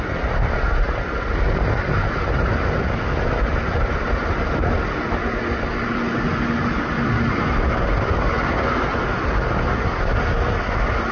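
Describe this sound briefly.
John Deere 6195R tractor's six-cylinder diesel engine running steadily as the tractor drives at low speed, with a low hum that fades in and out.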